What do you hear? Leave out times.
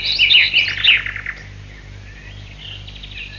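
Birds chirping.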